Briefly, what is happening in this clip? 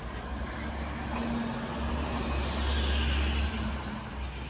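City street traffic: cars and a city bus running past, with a heavy low rumble.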